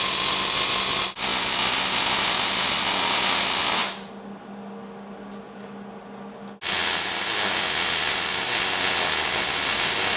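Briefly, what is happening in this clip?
Wire-feed welder arc on steel, laying beads on a tube and bracket.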